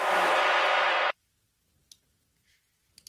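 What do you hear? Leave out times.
A reverb-tail sweep effect sample previewed in Ableton Live's browser.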